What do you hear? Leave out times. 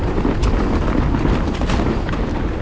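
Wind buffeting a chest-mounted GoPro's microphone as a Commencal Meta SX V4 mountain bike descends a dirt trail, with tyres rolling over dirt and dry leaves and the bike rattling and knocking over bumps.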